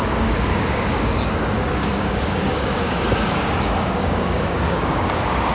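Steady low outdoor rumble, like distant traffic, with several faint, short, high chirps of small birds about a half to two and a half seconds in.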